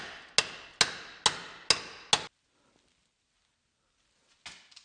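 Hammer blows on a driver tool, seating a new bushing into a Turbo 350 transmission's front pump: six sharp strikes about two a second, each ringing briefly, then one more strike near the end.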